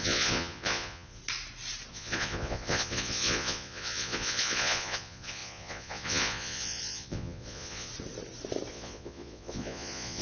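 Paper book pages rustling and crackling as they are handled and turned, in a quick string of sharp crinkles and taps that thins out to a softer rustle after about seven seconds.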